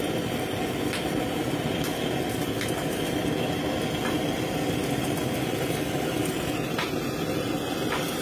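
Handheld butane cartridge torch burning steadily as it sears fish, a constant low rushing noise, with a few faint ticks from the searing skin.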